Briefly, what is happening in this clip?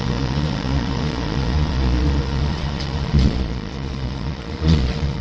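Trolleybus in motion, heard from inside.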